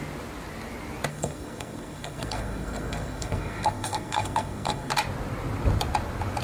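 Knife blade clicking and scraping against the bone inside a sawn-open deer skull as the brain is scooped out of the brain cavity: irregular sharp clicks, few at first and coming much more often from about three seconds in, over a faint low rumble.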